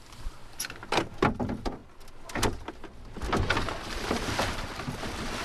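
Knocks and thumps on the hull of a small Gheenoe boat as a man shifts his weight across it. About three seconds in, heavy splashing follows as he tips over the side and a leg plunges into the water.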